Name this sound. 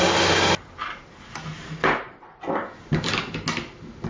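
woodworking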